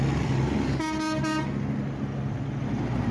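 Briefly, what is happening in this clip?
Tractor engines running steadily, with horn toots over them.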